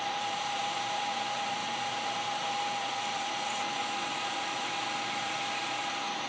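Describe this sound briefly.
A few light clicks and knocks from hands working at a four-jaw lathe chuck.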